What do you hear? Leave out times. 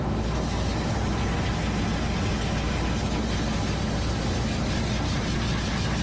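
High-velocity pet dryer blowing steadily through its hose and nozzle onto a Persian cat's wet coat, with a low motor hum under the rush of air.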